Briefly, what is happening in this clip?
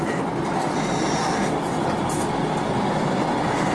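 Passenger train running along the line, heard from inside the carriage: a steady rumble with a few faint clicks.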